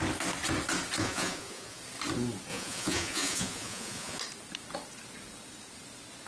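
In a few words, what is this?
mandoline slicer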